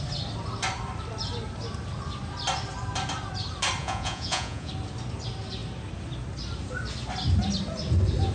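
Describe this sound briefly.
Small birds chirping over and over.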